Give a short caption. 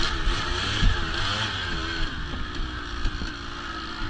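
Kawasaki KDX200 two-stroke single-cylinder dirt bike engine revving up and down as it is ridden along a trail, its pitch rising and falling with the throttle.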